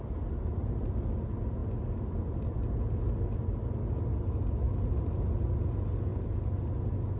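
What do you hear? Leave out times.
1966 Chevrolet Chevelle driving, heard from inside the cabin: a steady low engine and road rumble.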